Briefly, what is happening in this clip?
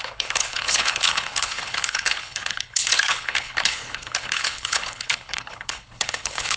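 A sheet of old lighting gel being cut with scissors and handled, the thin plastic film crinkling with a quick, irregular run of crisp clicks and snips.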